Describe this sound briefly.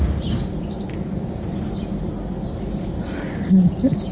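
Outdoor garden ambience with small birds chirping and tweeting now and then.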